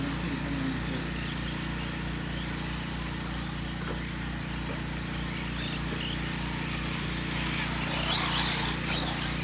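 Electric 4x4 RC short course trucks racing on a dirt track, their motors whining up and down as they accelerate and brake, busiest about seven and a half seconds in. Under them runs a steady low hum.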